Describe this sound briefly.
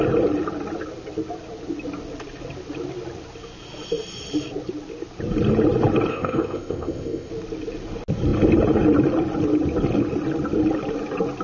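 Scuba diver breathing through a regulator, heard underwater.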